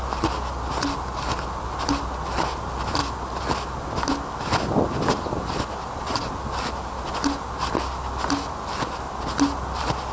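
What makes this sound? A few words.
footsteps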